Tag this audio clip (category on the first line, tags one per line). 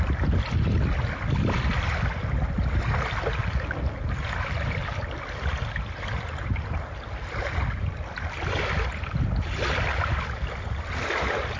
Sound effects > Natural elements and explosions
ambiance
ambient
field-recording
nature
pond
water
wind